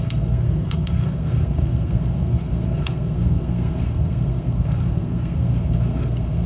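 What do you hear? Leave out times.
Small tactile push buttons on a DIY LED clock kit board clicking now and then as they are pressed, a dozen or so sharp clicks at irregular intervals, over a steady low hum.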